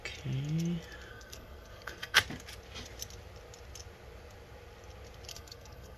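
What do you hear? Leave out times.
Small screws being picked up and driven back into a laptop with a screwdriver: scattered light clicks and ticks, with a few sharper clicks.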